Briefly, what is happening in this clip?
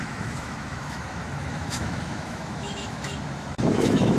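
Road traffic on a bridge: steady engine and tyre noise of passing cars and trucks.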